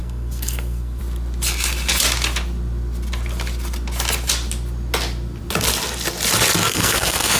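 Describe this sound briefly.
Hands tearing open and crinkling a padded bubble mailer.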